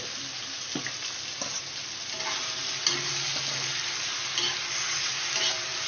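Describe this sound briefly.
Marinated chicken pieces sizzling as they fry in a hot black iron kadai.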